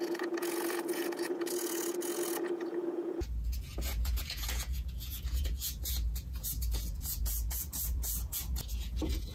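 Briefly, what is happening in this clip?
Small silver ring being sanded by hand with an abrasive stick or file: a dry scratching of abrasive on metal.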